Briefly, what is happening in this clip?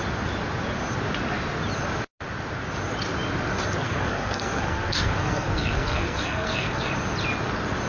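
Rural outdoor ambience: a steady hiss of background noise under a constant high-pitched whine.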